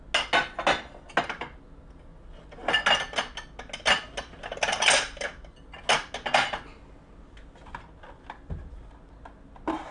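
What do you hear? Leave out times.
Dishes and glassware clinking and knocking as they are set down and stacked on kitchen cabinet shelves.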